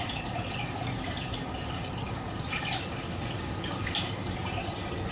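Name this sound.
aquarium water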